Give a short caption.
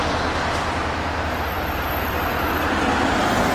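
Street traffic: vehicles pass one after another, three swelling and fading past over a steady low rumble.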